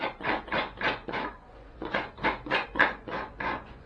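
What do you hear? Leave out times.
Coconut half being grated by hand.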